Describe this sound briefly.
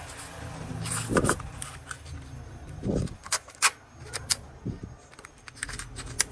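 Handling noise from a phone and a plastic screen-protector card worked in the hands: irregular small clicks and taps, with a few soft knocks spread through.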